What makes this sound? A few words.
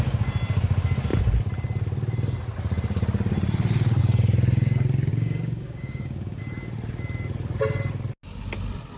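dump truck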